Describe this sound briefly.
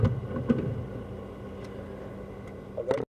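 Knocks and clatter from a drain inspection camera head being handled as it comes out of the pipe, fading to a low rumble. After an abrupt cut, a steady machine hum with one constant low tone.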